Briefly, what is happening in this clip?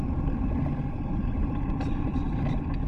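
Steady low rumble of a bicycle ride picked up by a GoPro: wind on the microphone and tyre noise on the paved path, with a few faint ticks from bumps.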